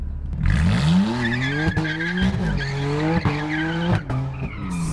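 BMW engine revving hard from inside the cabin, its revs climbing steeply about half a second in and then rising and falling as the car drifts, with the tyres squealing and skidding through the middle.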